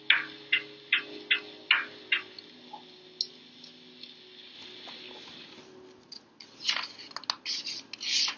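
Light regular ticking, two to three ticks a second, that stops about two and a half seconds in. From about five seconds in, paper rustling and crinkling as a book page is turned, loudest near the end.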